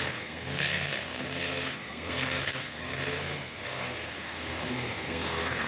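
Husqvarna 542RBS two-stroke backpack brush cutter running at cutting speed, its nylon trimmer line whirring through short lawn grass. The sound rises and falls in level every second or so.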